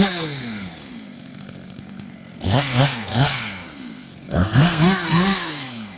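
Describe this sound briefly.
Two-stroke chainsaw revving up and down in repeated bursts, with stretches held at a steady speed while cutting, as branches are taken off a felled spruce.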